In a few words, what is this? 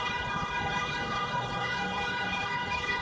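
vehicle horn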